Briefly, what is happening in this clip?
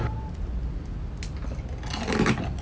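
Fried pork rinds (chicharrón) being chewed.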